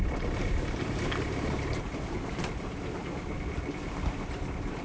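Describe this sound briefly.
Sailboat under way with its engine running and wind and water noise, scattered knocks and clicks from lines, sails and deck gear.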